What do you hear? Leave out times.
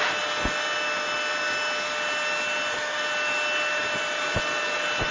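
Container crane machinery running steadily.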